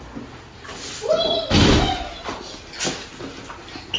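A door shutting with a single thump about halfway through, followed by a lighter click about a second later.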